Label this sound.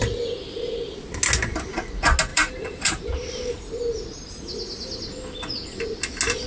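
hand tools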